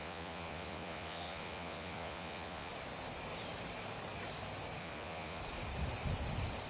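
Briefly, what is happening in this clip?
Evening chorus of crickets: a steady, unbroken high chirring.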